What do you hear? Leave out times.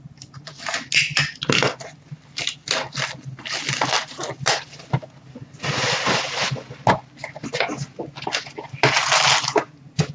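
Plastic shrink-wrap being torn and crumpled off a cardboard box of hockey cards, in irregular crinkling rustles and short tears.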